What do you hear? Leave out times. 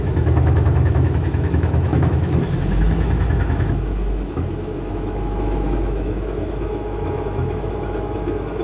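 Motor-driven scroll saw running and cutting through thick softwood.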